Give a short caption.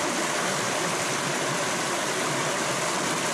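Rocky forest stream rushing steadily over stones in small cascades, a continuous even wash of water.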